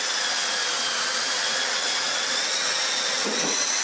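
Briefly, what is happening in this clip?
Festool Planex long-reach wall sander running with its dust extractor pulling air through the hose: a steady whir and rushing hiss, the motor's whine wavering and dipping in pitch now and then.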